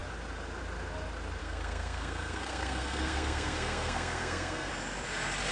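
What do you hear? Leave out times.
Steady low rumble of road traffic, swelling louder a few times as vehicles pass.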